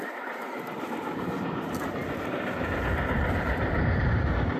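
Union Pacific Big Boy 4014 steam train rolling along the rails, a dense rumble of wheels and running gear that swells to its loudest about four seconds in.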